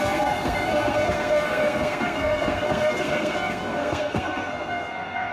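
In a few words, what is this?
crossing bell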